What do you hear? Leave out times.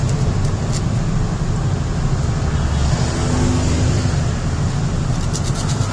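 Steady low rumble of vehicle traffic and engines, with a few faint light clicks of small switch parts being handled.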